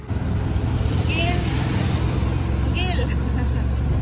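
Auto-rickshaw engine running steadily with a loud low rumble, heard from inside the moving cabin; it comes in suddenly just after the start.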